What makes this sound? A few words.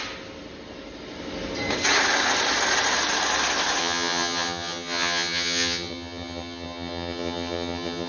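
slitting machine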